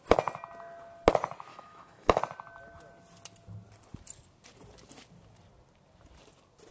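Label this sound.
gunshot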